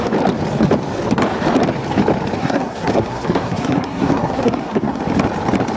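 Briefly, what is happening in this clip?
Alpine slide sled running down its track: a loud, continuous rolling rumble and rattle, with wind buffeting the microphone.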